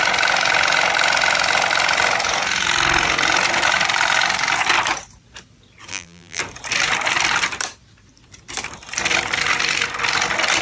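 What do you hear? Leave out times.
Motorized spinning cat toy whirring and clattering as its wire arm turns.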